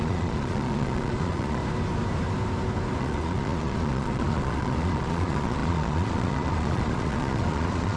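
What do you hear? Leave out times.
Heavy farm machinery running steadily: the diesel engines of large combines and tractors working a corn field make a continuous low rumble with a constant hum.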